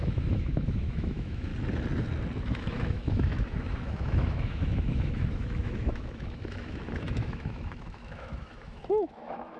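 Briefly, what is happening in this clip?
Wind buffeting an action camera's microphone over the rumble and rattle of a Specialized Stumpjumper mountain bike's tyres and frame on a dry dirt trail at speed, with many knocks from bumps.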